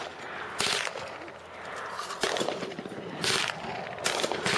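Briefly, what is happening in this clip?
Machine-gun fire from the firing line.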